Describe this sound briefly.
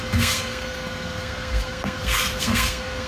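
Sticky lint roller rolled over the white neoprene face of a seat belt cover: about eight short rasping strokes of the adhesive sheet on the fabric, mostly in pairs.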